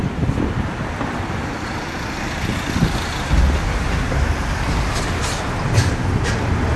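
Light street traffic: cars driving along the road past the pavement, a steady low rumble with a few faint clicks in the second half.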